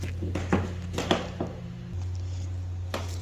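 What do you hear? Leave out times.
A few light footsteps and knocks on bare pine floorboards over a low steady hum.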